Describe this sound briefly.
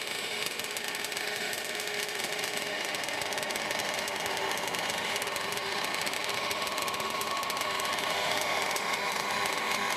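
CMB two-stroke model engine running at high revs on a test bench, its pitch creeping slowly upward.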